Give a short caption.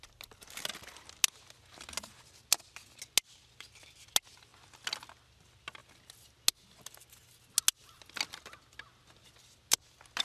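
Birch bark being peeled and torn by hand.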